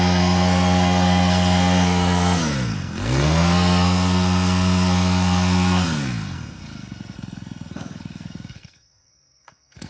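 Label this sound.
brush cutter engine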